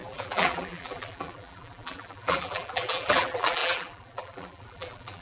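Sharp plastic clicks and taps from a toy dart sniper rifle being handled and brought up to aim: a few near the start, then a quick cluster of about six a couple of seconds later.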